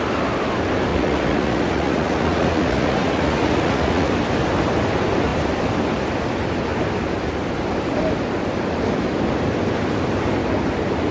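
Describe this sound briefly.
Ocean surf: waves breaking and foam washing in a steady rush that swells and eases slowly.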